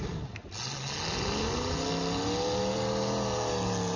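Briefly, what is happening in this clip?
Demolition derby car engines revving hard, their pitch rising and falling over and over as the cars accelerate around the dirt arena.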